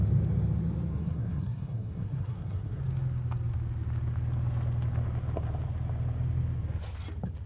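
Jeep Wrangler engine running steadily at low revs, easing off about six and a half seconds in.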